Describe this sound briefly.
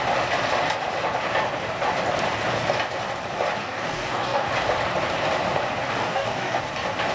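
An aggregate screen tower and its belt conveyor running under load: a steady, loud rattling din of crushed stone moving along the belt and through the screening plant.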